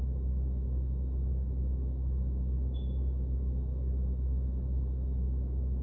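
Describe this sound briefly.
Steady low droning hum.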